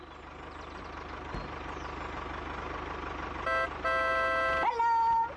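Tractor engine chugging steadily and growing louder as it approaches, then a horn honks, a short toot followed by a longer blast about three and a half seconds in, and a shorter bending tone near the end.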